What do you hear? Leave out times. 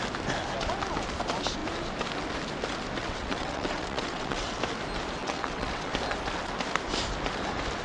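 Steady wind noise on the microphone of a runner's camera, with the runner's footfalls on tarmac and breathing, and scattered sharp clicks.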